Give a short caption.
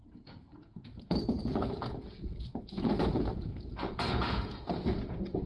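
Heavy steel chain clinking and rattling as it is dragged and pulled tight over redwood logs on a trailer deck.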